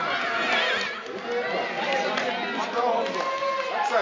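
Several voices shouting and calling over one another at a youth football match, as spectators and players react to a goalmouth scramble.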